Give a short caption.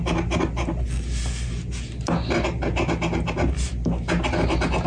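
Coin scratching the coating off a scratch-off lottery ticket: repeated short rasping strokes, broken by a few sharp clicks.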